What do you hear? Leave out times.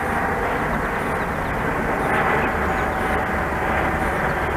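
Steady rushing wind and airflow noise picked up by a camera riding on an RC airplane in low flight, with a faint steady tone underneath.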